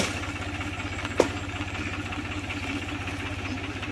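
New Holland tractor's diesel engine running steadily at low revs with an even pulsing beat. Two sharp knocks stand out near the start, about a second apart.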